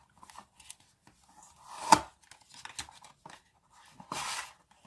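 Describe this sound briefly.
Plastic snack packaging being handled.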